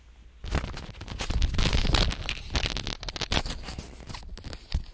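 Loud rustling and crackling of things being handled, starting under a second in, busiest around two seconds in and thinning out near the end.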